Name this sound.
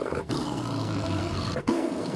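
tiger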